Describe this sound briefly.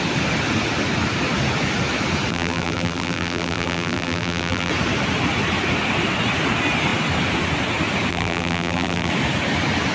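Floodwater pouring through the open spillway gates of a large dam and crashing into white water below: a steady, unbroken rushing.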